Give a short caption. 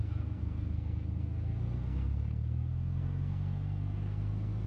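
Cessna 172P's four-cylinder Lycoming engine and propeller running steadily at low taxi power.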